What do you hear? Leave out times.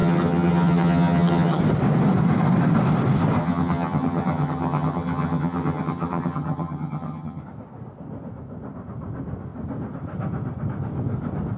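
Steam-hauled passenger train passing close by: the steam locomotive working and the coaches' wheels clicking over the rail joints.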